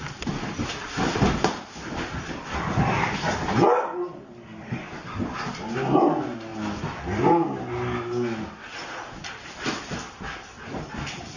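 Huskies and a Great Pyrenees cross playing rough: many quick clicks, knocks and scrabbles, heaviest in the first four seconds, with a few pitched dog vocalisations, barks and play noises, from about six to eight and a half seconds in.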